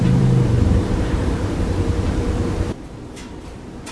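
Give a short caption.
Steady low drone of an engine running outdoors, which the sculptor guesses is a neighbour's snowblower.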